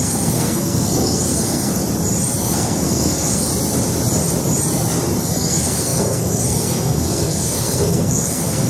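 The paddle steamer Lötschberg's steam engine running, its cranks and rods turning over with a steady mechanical clatter and a soft high tick that repeats a little more than once a second.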